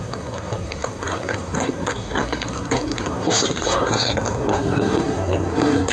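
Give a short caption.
Close-miked chewing of pani puri.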